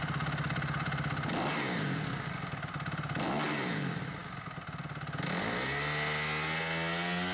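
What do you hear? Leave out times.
Kawasaki KX250F's single-cylinder four-stroke engine, breathing through a LeoVince X3 stainless steel/titanium full exhaust system, revved in place by hand.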